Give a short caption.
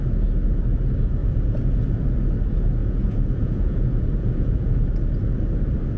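Steady low rumble of an Airbus A380 cabin in cruise: engine and airflow noise, even and unbroken.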